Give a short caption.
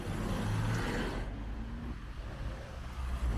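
Cars driving past close by on a town street, engines and tyres on the road.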